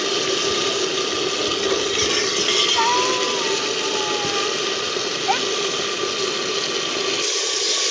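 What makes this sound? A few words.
ladle and pot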